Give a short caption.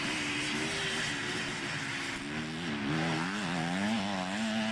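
Motocross motorcycle engines revving up and down, their notes rising and falling and at times overlapping as more than one bike runs.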